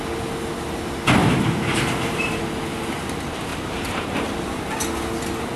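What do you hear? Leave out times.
Track excavator's diesel engine and hydraulics running with a steady drone while its bucket digs gravel aggregate out of a steel open-top gondola rail car.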